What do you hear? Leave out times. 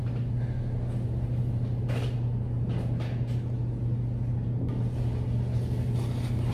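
Steady low hum of study-cafe room noise, with a few soft rustles and light knocks as clothing and arms shift on a desk.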